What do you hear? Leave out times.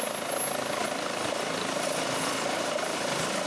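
Eurocopter EC135 air-ambulance helicopter running on the ground with its main rotor turning: a steady turbine whine and rotor noise as it warms up for take-off.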